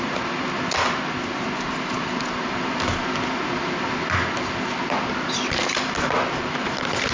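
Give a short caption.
Scattered small clicks and taps of hands handling drone parts, tools and packaging on a tabletop, over a steady hum.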